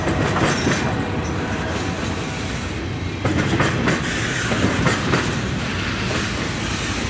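Freight train of flatcars carrying track-maintenance machines rolling past close by. The wheels rumble and clack over the rail joints, with a sharper run of clacks about halfway through.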